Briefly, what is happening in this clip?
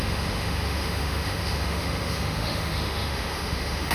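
Motor vehicle running, a steady low rumble with road or wind noise over it.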